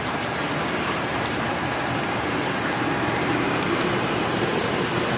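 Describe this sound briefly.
Creek water rushing steadily through a narrow walled channel.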